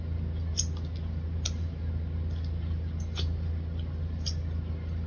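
Close-up mouth sounds of chewing a bite of buttered corn on the cob and licking fingers: a few sharp wet clicks, irregularly spaced, over a steady low hum.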